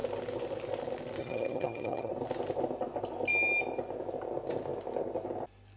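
Bialetti stovetop moka pot gurgling and sputtering as the brewed coffee erupts into the upper chamber, a steady rough crackle, with a brief high whistle about three and a half seconds in. Near the end it gives way suddenly to faint sound.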